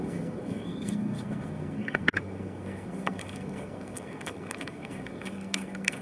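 Small sharp clicks and taps of a screwdriver turning and seating small screws in the rectifier and regulator end of a Bosch water-cooled alternator: a short cluster about two seconds in and a quicker run of them near the end, over a faint steady low hum.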